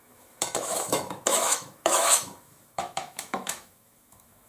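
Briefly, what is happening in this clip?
Kitchen knife cutting peeled vegetables on a plastic cutting board: irregular knocks of the blade hitting the board.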